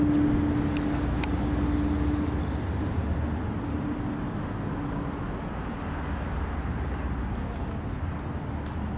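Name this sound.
traffic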